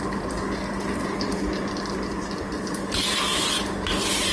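Soft squishing and scraping of a silicone spatula working thick cake batter out of a mixing bowl into a cast iron skillet, mostly faint, with a louder scrape about three seconds in and a single sharp knock about a second later.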